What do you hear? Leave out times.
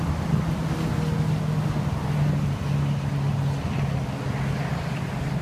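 2006 Yamaha R1's inline-four engine idling steadily.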